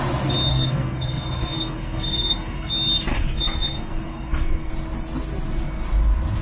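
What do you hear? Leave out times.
Cabin sound of a Solaris Trollino II 15 AC trolleybus on the move.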